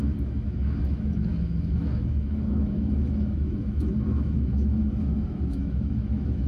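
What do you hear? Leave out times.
Many big cruiser and touring motorcycles, mostly Harley-Davidsons, rumbling past at low speed in a long line.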